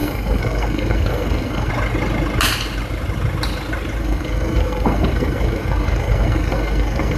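Two sharp knocks of a hard jai alai pelota striking the concrete court or wall, one about two and a half seconds in and another, a quick double, near the end, over a steady low background hum.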